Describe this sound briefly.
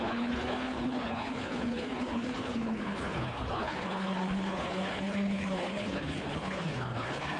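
Rally car engine running hard at high revs, its pitch holding steady.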